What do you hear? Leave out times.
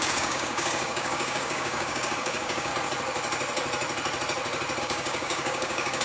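Go-kart's Harbor Freight Predator 212cc single-cylinder engine running steadily.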